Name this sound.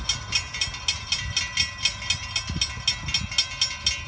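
crossing bell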